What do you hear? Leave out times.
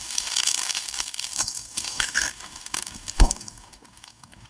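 Food frying in a small camping pan over a wood fire: several stretches of sizzling that start and stop abruptly.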